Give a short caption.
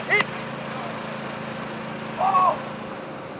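Football players and coaches shouting short, high-pitched calls across a practice field.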